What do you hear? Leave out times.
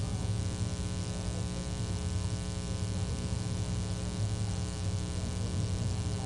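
Loud, steady electrical mains hum with a stack of overtones.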